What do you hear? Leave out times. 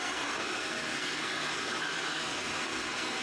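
Xiaomi Mi Robot Vacuum running with a steady whirring hum and a faint steady tone.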